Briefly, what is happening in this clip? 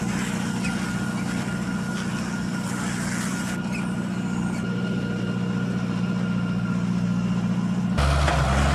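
Deutz-Fahr farm tractor diesel engines running steadily.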